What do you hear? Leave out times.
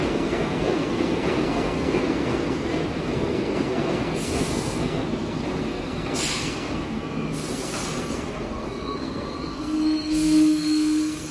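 New York City subway train rumbling along a far track in an underground station.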